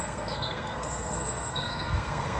Soundscapes > Urban
Date and Time: 29th april, 2025 at 7:41 pm Location: Moreira do Lima, Ponte de Lima Sound type: Keynote sound – urban/artificial that crosses a rural environment, is present in a constant way shapes the rural sound environment. Type of microphone used: Iphone 14 omnidirectional internal microphone (Dicafone was the application used) Distance from sound sources: I recorded over the tunnel where the highway passes and caught the moving cars, as it is a dense sound I think I caught the sound within a radius of 15/20 meters.
car, freeway, traffic